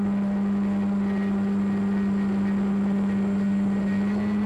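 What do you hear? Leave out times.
RC plane's motor and propeller heard from the onboard camera: wind rushes past while the motor runs low or is throttled back.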